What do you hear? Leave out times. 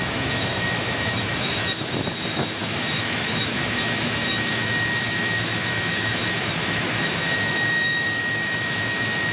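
Steady, dense machinery noise of a ship's engine room, with a constant high whine running through it.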